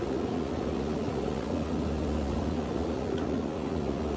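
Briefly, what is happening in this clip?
JCB backhoe loader's diesel engine running steadily under working load.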